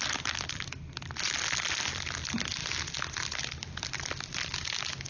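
Clear plastic bag packed with small packets of resin diamond-painting drills crinkling as it is handled and turned over. There is a short lull about a second in, then louder crinkling.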